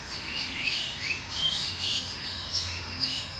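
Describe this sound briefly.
Many small birds chirping together in a busy, continuous chorus of short, quick chirps.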